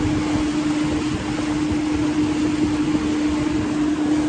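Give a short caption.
Small boat's outboard motor running steadily at cruising speed, a constant hum, over the rush of wind and water as the hull moves along.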